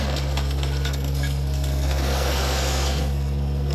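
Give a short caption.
Diesel engine of an L&T Case road roller running steadily while its steel drum crushes rows of glass liquor bottles, with dense crackling and crunching of breaking glass.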